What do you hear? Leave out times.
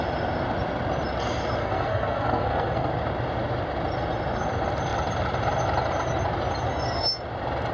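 Two Class 37 diesel locomotives with English Electric V12 engines running loud and steady as they move slowly past.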